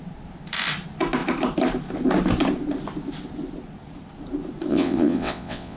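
Screwdriver turning screws in the metal plates on the wooden base of a cassette deck: bursts of small clicks and scrapes, starting about half a second in and again near the end.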